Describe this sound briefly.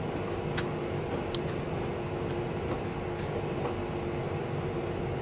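Front-loading washing machines running mid-cycle with their drums turning: a steady motor hum with a couple of constant tones.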